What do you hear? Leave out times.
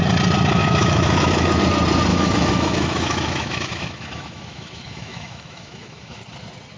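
Diesel-electric locomotive CC 203 hauling a passenger train as it approaches.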